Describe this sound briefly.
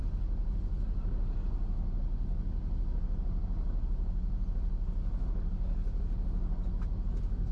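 Semi truck's diesel engine running with a steady low hum.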